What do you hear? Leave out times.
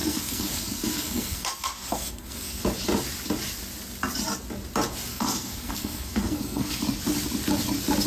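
Udon noodles sizzling in a hot wok while a steel ladle stirs and tosses them, the ladle scraping and clinking against the pan again and again.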